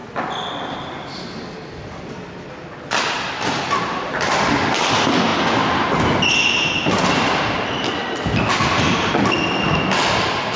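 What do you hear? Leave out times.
Players moving and playing on an indoor court: repeated thuds and knocks, with short high squeaks like shoes on a hall floor.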